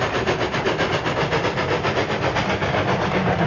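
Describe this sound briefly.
Steam locomotive and its train approaching and running past.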